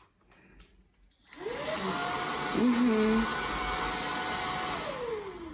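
Redroad V17 cordless vacuum cleaner, used handheld with an upholstery nozzle, switched on about one and a half seconds in: its motor whine rises as it spins up. It runs steadily for a few seconds, then is switched off near the end, the whine falling as the motor spins down.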